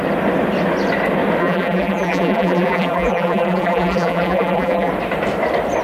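JR West 227 series three-car electric multiple unit running along the line, a steady rumble of wheels on rail that swells slightly as it passes.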